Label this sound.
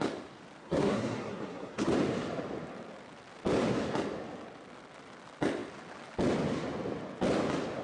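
firework barrage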